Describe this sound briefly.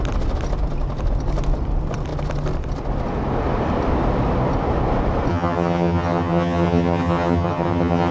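Road and wind noise of a car driving at highway speed.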